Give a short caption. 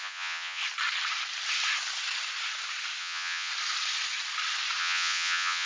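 Skis sliding over snow.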